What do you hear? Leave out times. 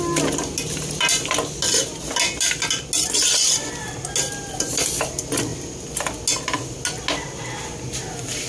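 A metal spatula scraping and clinking against a stainless pressure cooker pot as pork ribs, onion and tomato are stirred, over a light sizzle. The clinks come thick and fast for most of the stretch.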